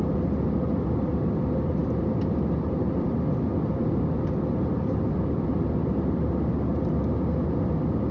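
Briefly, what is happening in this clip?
Steady engine and airflow drone of an Airbus A320-214's CFM56-5B engines, heard from inside the passenger cabin, with a constant hum and no change in level.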